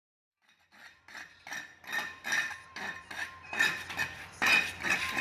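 A steel hoe blade striking and scraping stone paving as it chops weeds from the joints: a quick, regular run of metallic clinks, about two or three a second, starting about a second in and growing louder.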